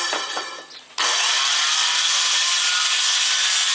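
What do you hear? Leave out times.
Handheld circular saw cutting a curve through a thin plywood panel.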